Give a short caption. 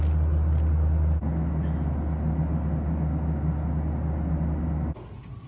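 Airliner cabin noise in flight: a loud, steady low rumble of the jet engines and airflow, stepping abruptly in level a few times.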